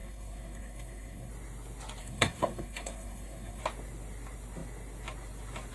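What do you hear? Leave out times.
Scattered light clicks and taps as small metal cog embellishments and a hot glue gun are picked up and set down on a plastic cutting mat, over a low steady hum.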